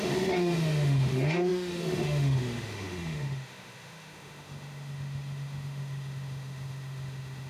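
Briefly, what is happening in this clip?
2003 Nissan 350Z's VQ35 V6 running through a custom exhaust.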